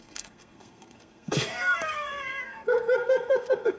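Domestic tabby cat at close range: a few light clicks at first, then a sudden long meow that falls slightly in pitch, followed by a quick run of short chirps.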